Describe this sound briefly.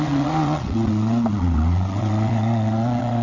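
Suzuki Samurai engine revving unevenly under load as it climbs a muddy track. Its pitch rises and falls throughout.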